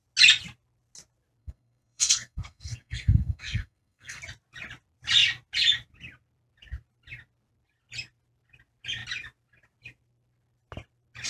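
Siberian husky sniffing hard at close range, in quick irregular snuffles and huffs with short pauses between them.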